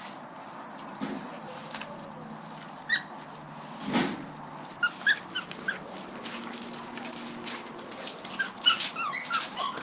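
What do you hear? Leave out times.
Puppies at play giving many short, high-pitched yelps and squeals.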